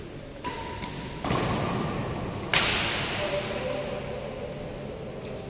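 Badminton rackets hitting a shuttlecock in a doubles rally: a light tick about half a second in, then a sharp crack nearly two and a half seconds in, the loudest sound, ringing on in the hall. A rushing noise rises just before the crack.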